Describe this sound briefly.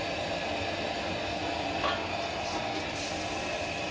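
Commercial gas wok burner running at full flame under a dry wok, a loud steady rumbling noise.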